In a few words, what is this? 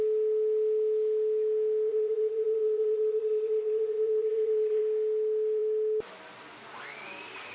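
tone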